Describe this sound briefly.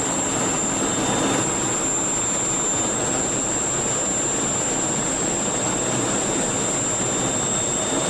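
Steady in-flight cockpit noise of a Mirage III: the SNECMA Atar 09C turbojet and the airflow make an even, loud rushing noise with a constant high whine over it, unchanging throughout.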